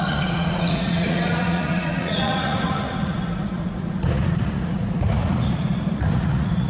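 A basketball dribbled on an interlocking plastic tile gym floor, three bounces about a second apart in the second half, over a steady low hum in a large hall.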